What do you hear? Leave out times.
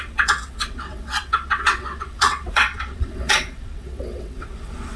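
Light, irregular metal clicks and handling noise as a chrome guitar strap lock is picked up and worked in the fingers.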